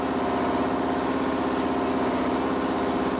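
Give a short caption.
Formula One car's engine idling steadily, one even drone.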